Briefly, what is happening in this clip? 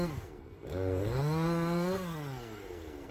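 Husqvarna 345 two-stroke chainsaw bucking a log.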